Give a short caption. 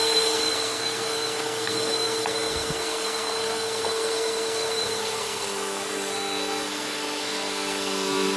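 Bissell PowerForce Helix upright vacuum cleaner running with a steady motor whine.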